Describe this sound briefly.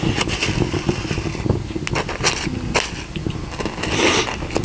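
Corn cobs roasting in hot grit in a pan over a wood fire: irregular crackles and sharp clicks, with gritty scraping as a hand turns the cobs in the grit.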